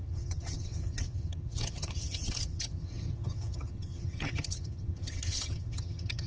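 Soft rustling and scattered light clicks of a trading card being handled and put into a clear plastic card holder, with the sharpest click a little under four and a half seconds in.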